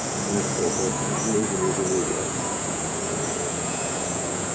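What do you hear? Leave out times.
A steady, high-pitched drone of summer insects calling in chorus.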